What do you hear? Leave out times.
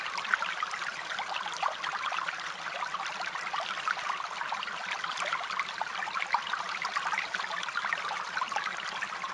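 Steady running water, like a small stream trickling, with many fine splashes and no change or pause.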